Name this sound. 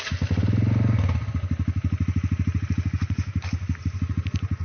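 motorcycle engine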